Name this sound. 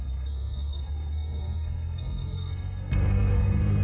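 car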